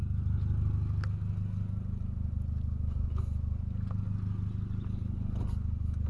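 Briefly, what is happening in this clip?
A 2008 Volkswagen Polo sedan's engine idling steadily through its aftermarket stainless sport exhaust. A few light clicks and knocks come over it as the driver gets into the seat.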